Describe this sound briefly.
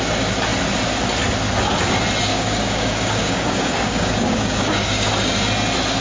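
JCB tracked excavator's diesel engine running steadily while it works its boom, with scattered sharp knocks and clanks now and then.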